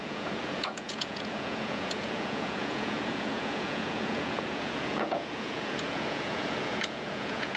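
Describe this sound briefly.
Scattered light clicks and clinks of hand tools and engine parts as the spark plugs of a Yamaha 150 hp four-stroke outboard are worked on by hand.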